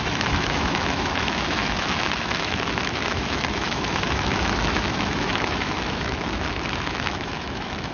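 Surf breaking and washing up a sandy beach, with wind rumbling and buffeting on the microphone.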